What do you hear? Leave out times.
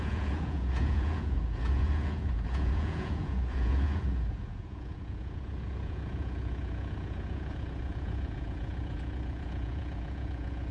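Force Traveller van's diesel engine running after a cold start, revved up in repeated surges between steadier stretches. The owner judges it a superb engine in excellent condition.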